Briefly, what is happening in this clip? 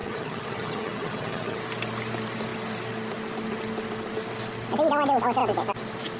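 Motor oil pouring from a plastic jug through a funnel into the engine's oil filler, faint over a steady low hum.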